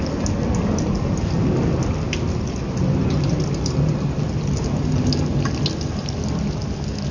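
Battered bananas deep-frying in hot oil in a wok: a steady sizzle with scattered crackling pops.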